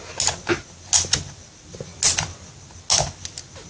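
Sharp little clicks as the RC truck's motor and gearbox assembly is handled and its small hard parts knock together: four double clicks, about a second apart.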